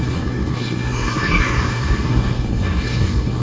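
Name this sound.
voice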